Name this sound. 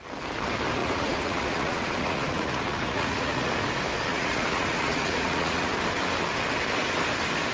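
rain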